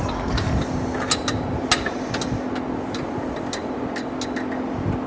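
Scattered light metallic clicks and ticks from the threaded RPM sensor and its lock nuts being turned down into the engine block, the sharpest about one and a half seconds in, over a steady low hum.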